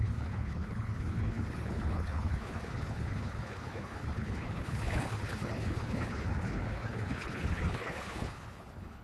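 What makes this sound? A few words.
waves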